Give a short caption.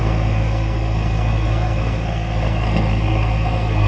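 Diesel engine of a JCB backhoe loader running while it tips soil into a tractor trolley.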